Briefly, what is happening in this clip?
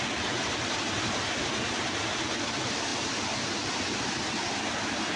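A sheet of water falling from a ledge into a pool, splashing into the foaming surface below: a steady, even rush of falling water.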